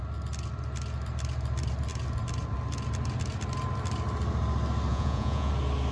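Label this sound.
diesel train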